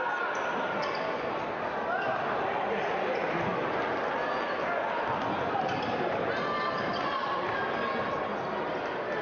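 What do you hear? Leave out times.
Basketball game sound in a crowded gymnasium: a steady hum of crowd chatter and calls echoing in the hall, with a ball dribbling on the hardwood court.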